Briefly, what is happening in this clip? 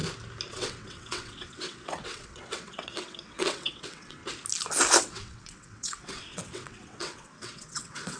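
Close-up chewing and crunching of pani puri, the crisp fried shells filled with water.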